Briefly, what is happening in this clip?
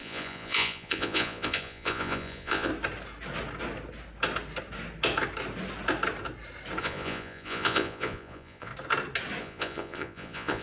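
Hand ratchet clicking in short irregular runs as the plow-mount bolts are tightened, with a few louder sharp knocks spread through.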